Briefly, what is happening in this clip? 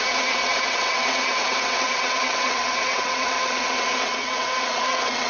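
Cordless battery-powered electric chainsaw running steadily with its chain cutting through a log, a continuous high motor-and-chain whine.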